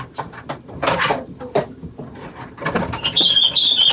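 Die-cutting machine being run, with a few clicks and knocks, then a loud high-pitched squeak from the machine starting about three seconds in.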